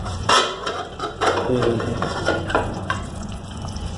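Pressure cooker lid being worked loose and lifted off. There is a sharp metal clank about half a second in, then scraping and light clinking of metal on metal.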